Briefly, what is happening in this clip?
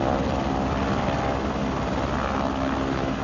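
Helicopter running loudly and steadily, its rotor beating in a continuous pitched drone.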